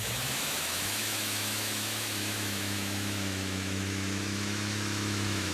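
Multi-engine supercharged V8 Heavy Modified pulling tractor running flat out under load as it pulls the weight sled, a loud, steady roar.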